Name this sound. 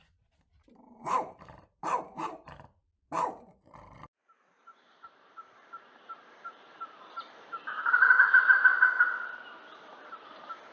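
cat, dog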